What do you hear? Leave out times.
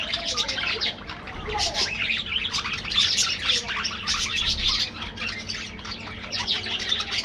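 A flock of budgerigars chattering and chirping together: many rapid, high chirps overlapping with hardly a break, easing briefly a couple of times.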